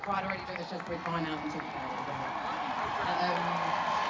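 Concert crowd between songs: nearby audience members talking indistinctly over a general crowd hubbub, with a few scattered claps in the first two seconds.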